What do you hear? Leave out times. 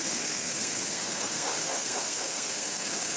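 Dry ice blasting gun firing a continuous jet of compressed air and dry ice pellets at a car's plastic wheel-well liner: a steady, loud hiss.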